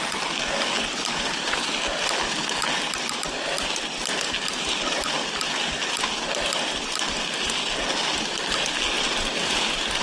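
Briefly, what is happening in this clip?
Mountain bike rolling down a dirt fire road: a steady rush of tyres on dirt, with frequent, irregular sharp clicks and rattles.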